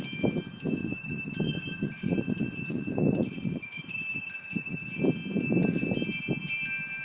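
Metal chimes ringing with scattered, irregular strikes at several high pitches, some notes ringing on for seconds, over an uneven low rushing noise.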